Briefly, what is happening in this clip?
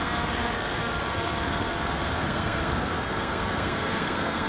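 Motor and propeller of an FPV model airplane, heard from its onboard camera: a steady whine over a rush of air.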